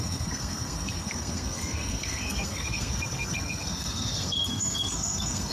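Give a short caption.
Steady high-pitched insect trill.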